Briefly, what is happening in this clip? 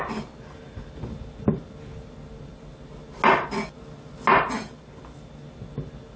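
Kitchen knife chopping through raw cucumbers onto a wooden cutting board.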